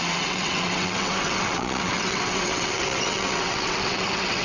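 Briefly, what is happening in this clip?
John Deere 7930 tractor's six-cylinder diesel running steadily while its trailer is tipped to unload chopped silage.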